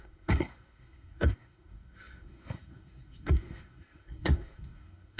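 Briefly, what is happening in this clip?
Repeated heavy knocks of a tool striking in building work.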